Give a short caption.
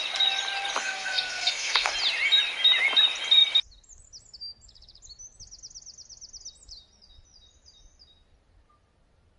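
A busy chorus of many small birds chirping and trilling together.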